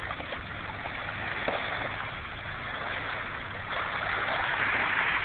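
Steady wash of small waves at the water's edge of a beach, swelling a little about three and a half seconds in.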